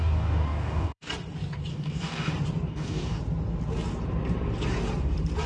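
A low steady engine hum of a vehicle, cut off sharply, followed by hand-milking of a Murrah buffalo: milk squirting into a steel pail in repeated hissing spurts.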